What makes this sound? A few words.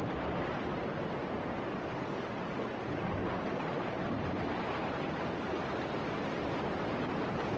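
ocean surf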